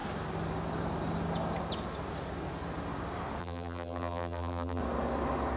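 Outdoor ambience: a steady low hum like a distant engine, swelling slightly near the end, with a few short, high bird chirps about one and a half seconds in.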